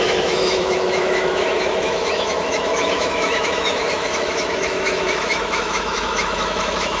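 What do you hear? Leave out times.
Whine of a radio-controlled truck's electric motor and plastic gearbox as it drives, a continuous high squealing sound whose pitch wavers up and down with throttle and load, over a fine rapid ticking of the gears.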